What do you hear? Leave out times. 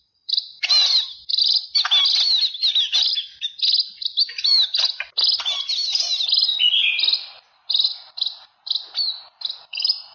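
Sparrows chirping: rapid strings of short, high chirps, many overlapping.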